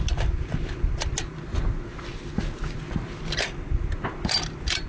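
A series of irregular sharp metallic clicks and clacks from cartridges being loaded and the rifle being handled. A low wind rumble sits on the microphone underneath.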